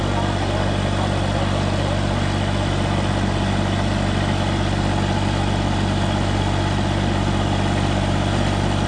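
Diesel tractor engines running hard and steady under heavy load, two tractors hitched back to back and straining against each other in a tug-of-war pull. The engine note holds one pitch with no revving up or down.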